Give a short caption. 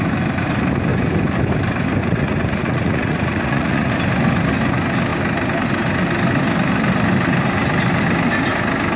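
Massey Ferguson tractor's diesel engine running steadily as it pulls a planter across a field.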